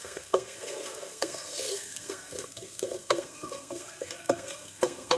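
Wooden spoon stirring and scraping chopped onion, butter and flour in a nonstick pot, with irregular sharp knocks of the spoon against the pot over a light sizzle of frying: the flour being toasted with the onion and butter.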